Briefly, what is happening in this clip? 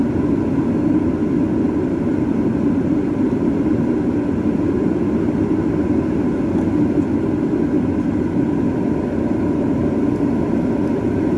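Steady roar of jet engines and airflow inside an airliner cabin in cruise.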